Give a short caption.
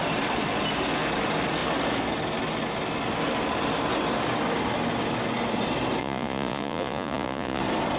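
Diesel engine of an articulated tanker lorry running steadily as it drives slowly across a yard and turns.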